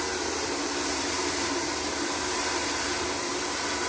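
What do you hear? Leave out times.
Hand-held hair dryer blowing steadily.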